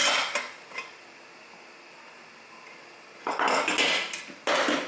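Primus Eta Pot, a 1-litre aluminium camping pot, clanking onto the metal pot support and windscreen of a Primus Eta Power EF stove right at the start. A cluster of metal clanks and rattles follows from about three and a half seconds in as it is lifted off.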